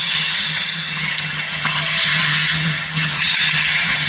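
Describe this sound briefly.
Ice hockey skates scraping and carving the ice close by as a goalie shuffles across the crease, over a steady low hum.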